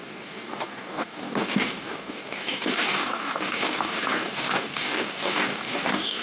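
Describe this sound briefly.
Potting soil being added and worked in around the base of a potted palm.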